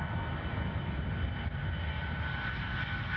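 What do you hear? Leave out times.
Twin-engine Boeing 777 jet engines at takeoff power, a loud steady noise with a high fan whine that falls in pitch as the airliner climbs away past the microphone.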